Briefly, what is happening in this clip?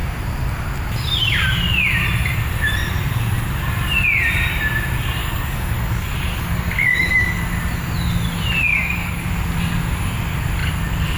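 A bird calling over and over with short whistles that slide downward, coming at irregular intervals over a steady low background noise.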